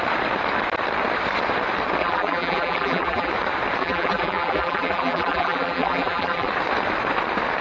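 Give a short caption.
Squid frying in a pan on a camp stove: a few scrapes of the spoon.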